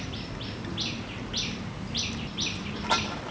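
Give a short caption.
Small birds chirping in quick runs of short, high, falling notes, with a few sharp clicks between them.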